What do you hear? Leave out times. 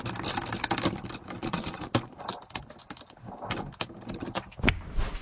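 A Jubilee clip (worm-drive hose clamp) being tightened onto corrugated heater ducting.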